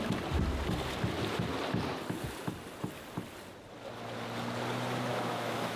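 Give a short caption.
Lake water splashing against rocks.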